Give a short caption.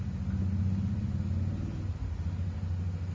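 A steady low hum with a rumble in it.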